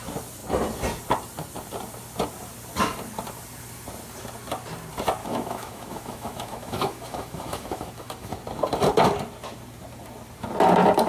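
Disposable aluminium foil pans being handled and fitted together: scattered crinkles and clicks of the thin metal, with louder crackles about eight and a half seconds in and near the end.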